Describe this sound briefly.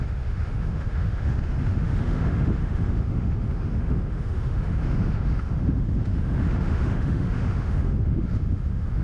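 Wind buffeting the GoPro Hero 5 Session's microphone as the skier runs fast down the piste, a steady loud rumble.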